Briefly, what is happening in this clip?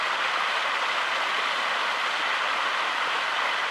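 Steady rushing of running water, an even hiss with no breaks or changes in level.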